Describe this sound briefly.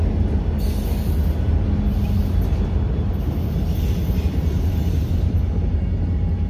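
Indiana Rail Road freight train passing close by: locomotive and freight cars rumbling with wheel rattle, slowly fading as the train pulls away.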